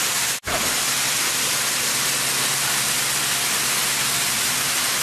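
Steady hissing noise with a faint low hum underneath; it drops out abruptly for an instant less than half a second in, then carries on unchanged.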